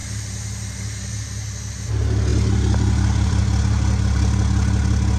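Ram pickup's Cummins diesel engine idling steadily, much louder and deeper from about one and a half seconds in. A faint hiss over it at first is air being let out of the rear air-suspension bags as the truck drops to 5 PSI.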